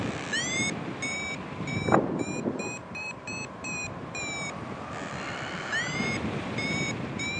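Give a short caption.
Paragliding variometer beeping in runs of rapid beeps at a steady high pitch, each run opening with a rising chirp, the tone a vario gives while the glider is climbing in lift. Wind rushes on the microphone throughout.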